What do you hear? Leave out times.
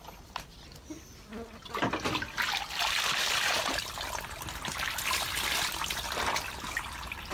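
Water poured over a small dog being bathed in a plastic basket.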